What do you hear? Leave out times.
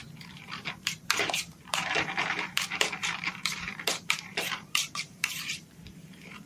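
Eggs and chopped onion being beaten with a spoon in a stainless steel bowl.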